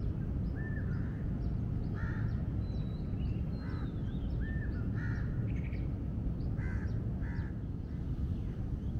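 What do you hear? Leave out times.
Dawn bird chorus: many small birds chirping throughout.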